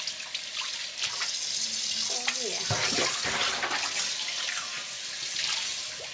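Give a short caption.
Kitchen tap running into a sink, with a few light knocks scattered through it.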